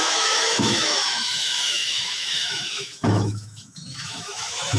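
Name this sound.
cleaver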